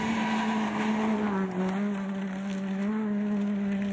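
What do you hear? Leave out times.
Ford Fiesta rally car at speed on a gravel stage.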